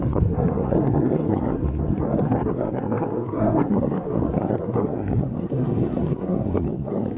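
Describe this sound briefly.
Wind rushing over the microphone of a camera riding on a moving bicycle, with tyre noise on rough asphalt.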